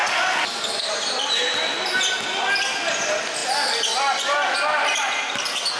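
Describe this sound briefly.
Live indoor basketball game sound: a ball dribbling and bouncing on the court amid the talk and calls of players and spectators, echoing in a large gym.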